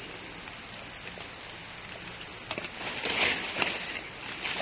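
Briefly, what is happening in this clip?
Steady, high-pitched insect chorus of forest crickets or cicadas.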